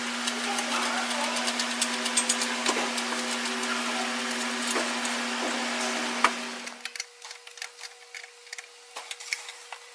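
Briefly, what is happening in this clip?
Scattered clicks and knocks of metal parts and hand tools being handled in a car's engine bay while the battery tray and its bolts are fitted.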